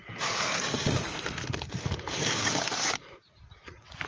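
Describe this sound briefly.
Mail being pulled out of a Step2 plastic mailbox: light clicks and knocks.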